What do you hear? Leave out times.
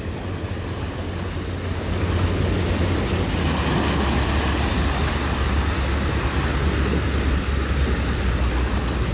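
Small ocean surf breaking and washing up over a flat sandy beach.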